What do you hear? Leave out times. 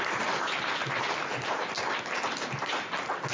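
Audience applauding.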